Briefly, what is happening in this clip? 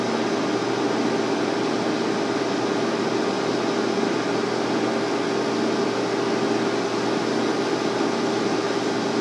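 Steady hum of cooling fans and electrical equipment, with a low steady tone running under it.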